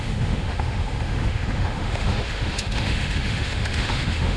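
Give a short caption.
Mountain bike ride heard from an action camera: constant wind buffeting the microphone over the rumble of tyres on a dirt trail. Scattered knocks and rattles come from the bike going over the rough ground.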